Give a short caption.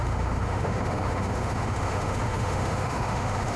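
Cessna 150's Continental O-200 four-cylinder air-cooled engine idling steadily while the plane rolls slowly along the runway, heard from a camera mounted outside the cabin.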